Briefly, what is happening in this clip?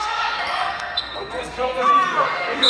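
A basketball bouncing on a hardwood gym floor as a shooter dribbles at the free-throw line, while people around the court talk.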